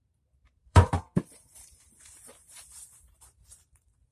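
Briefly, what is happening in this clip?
A water-filled plastic bottle slammed against a metal pot again and again: about eight sharp knocks at uneven gaps, some with a short metallic ring.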